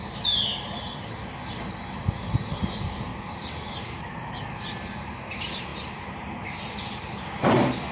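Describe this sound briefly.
Small birds chirping on and off over a steady low background hum of the surroundings.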